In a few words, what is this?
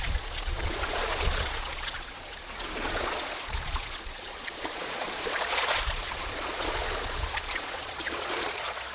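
water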